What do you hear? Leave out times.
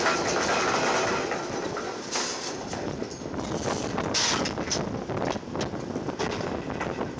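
Drilling rig floor machinery running loudly and steadily, broken by several sharp metal clanks.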